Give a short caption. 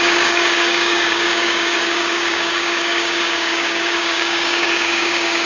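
Nutribullet blender motor running loaded with a thick cream-and-powder mixture.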